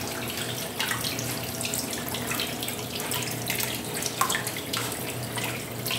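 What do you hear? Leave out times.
Small drilled-stone bubbler fountain in a potted water basin: water trickling and dripping in small irregular splashes over a steady low hum.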